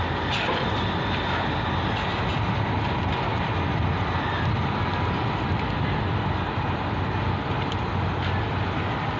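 Diesel engine of a truck-mounted concrete pump running steadily while it pumps concrete, with a sharp knock about half a second in.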